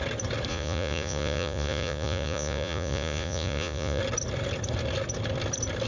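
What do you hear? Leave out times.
Wood fire burning in a stove, hissing with scattered crackles and pops.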